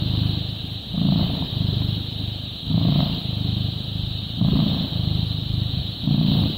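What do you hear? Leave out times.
A British Shorthair cat purring faintly.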